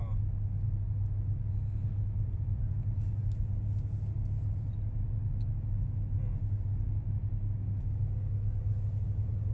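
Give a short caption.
Steady low rumble of road and engine noise heard inside a car's cabin while it drives along a highway.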